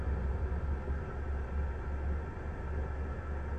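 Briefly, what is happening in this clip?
Steady low drone of a double-decker bus heard from inside on the upper deck: engine and road rumble with a layer of steady whining tones.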